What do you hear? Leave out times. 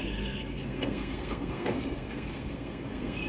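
Freight train of covered box wagons rolling past at close range: a steady rumble of steel wheels on rail.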